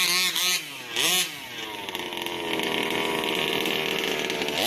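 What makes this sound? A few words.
RC car engine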